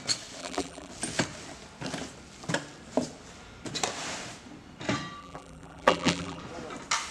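Unpacking and handling noise: cardboard box flaps and bubble-wrapped parts rustling and crinkling, with a string of knocks and clinks as metal brake parts and small boxes are set down on a table. The sharpest knock comes about two-thirds of the way through.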